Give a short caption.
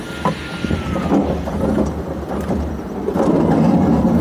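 Ford F-350 plow truck's engine running steadily while the Boss plow scrapes snow across the pavement.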